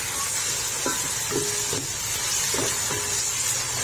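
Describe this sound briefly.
Sliced onions sizzling steadily in hot oil in an aluminium pot, with a wooden spoon stirring through them.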